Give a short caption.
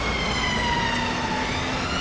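Whelen Alpha siren on a 2007 Mercedes-Benz Atego fire truck sounding its wail tone over city traffic noise.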